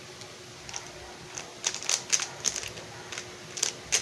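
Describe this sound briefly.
A Xin Lexin stickerless 3x3 speed cube being turned quickly during a solve.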